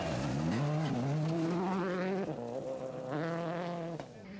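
Ford Fiesta RS WRC rally car's 1.6-litre turbocharged four-cylinder engine at full throttle as it passes. The pitch drops as it goes by, then climbs and is held through the gears. There is a brief lift off the throttle about halfway through, and another near the end as the car moves away.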